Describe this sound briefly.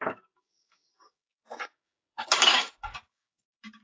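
Masking tape peeling and crackling as it is wound turn by turn onto a graphite fly rod blank to build a reel-seat arbor.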